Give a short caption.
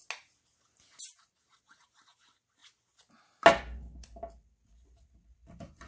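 Tabletop craft handling.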